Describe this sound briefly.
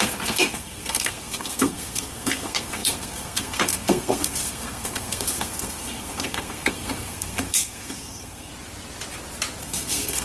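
Plastic door vapor-barrier sheet crinkling and rustling as it is handled and pressed against a car door's inner frame, with irregular clicks and taps.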